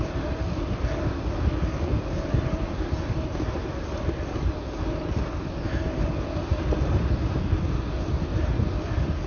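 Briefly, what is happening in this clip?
Bicycle rolling along a paved trail, heard through a phone mounted on its handlebar: a steady rumble of tyres on asphalt and handlebar vibration, with a faint hum that comes and goes.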